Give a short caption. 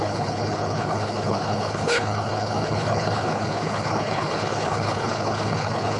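Motorcycle under way: a steady engine hum under heavy wind and road noise.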